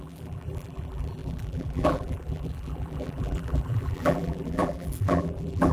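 Butcher's cleaver chopping beef on a thick wooden block: six sharp chops, one about one and a half seconds in, then five in quick succession about half a second apart.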